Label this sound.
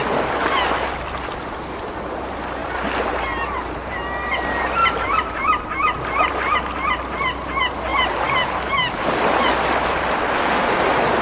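seagull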